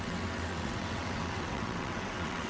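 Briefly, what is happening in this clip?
A distant passenger train running across a brick viaduct, heard as a steady low rumble under traffic hum.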